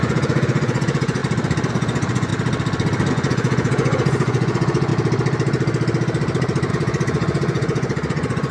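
Engine of a motorized outrigger fishing boat (bangka) running steadily while the boat is underway, with a fast, even chugging pulse.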